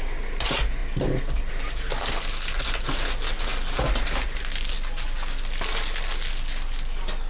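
Clear plastic shrink-wrap crinkling and tearing as it is pulled off a trading-card hobby box, in irregular crackles that die away in the last half-second or so.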